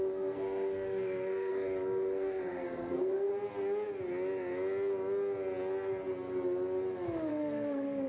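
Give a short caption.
Sport-bike engine held at high revs during a stationary rear-tyre burnout.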